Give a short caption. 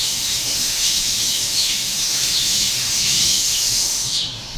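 Tap water running into a sink as hands are washed under it.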